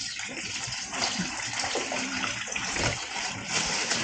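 Tap water running into a kitchen sink basin over a plate of fish, with a few light knocks as the plate is handled.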